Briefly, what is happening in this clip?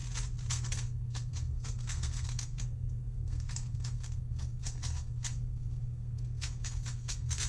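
A 3x3 speedcube being turned fast by hand: clattering runs of quick plastic clicks from the layers snapping round.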